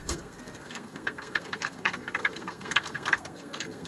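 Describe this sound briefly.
Hand chain hoist being worked.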